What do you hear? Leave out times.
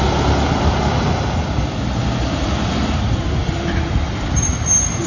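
New Way Sidewinder garbage truck on a Peterbilt chassis reversing.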